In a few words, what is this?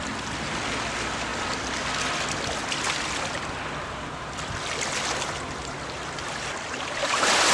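sea waves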